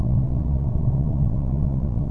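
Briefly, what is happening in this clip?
A moving car's engine and road noise heard from inside the cabin.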